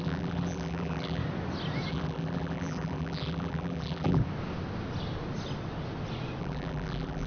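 A car door shuts once with a sharp slam about four seconds in, over steady outdoor ambience with small birds chirping.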